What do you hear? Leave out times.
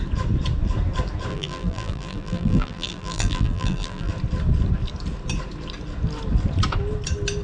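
Eating sounds at a meal: metal spoons clink and scrape against plates and a metal tray in frequent short clicks, with chewing and mouth noises, over a constant low rumbling background.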